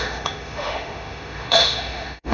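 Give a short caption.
Ceramic bowls and dishes clinking against each other and the tabletop as rice is scooped from a rice cooker pot, about six sharp clinks.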